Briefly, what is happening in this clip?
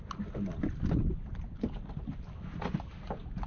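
Small fishing boat at sea: a steady low rumble of water and wind around the hull, with scattered knocks and clicks as a handline is hauled in and a barracuda is brought aboard.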